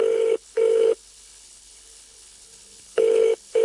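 Telephone ringing in the British and Irish double-ring pattern: two short rings, a pause of about two seconds, then two more.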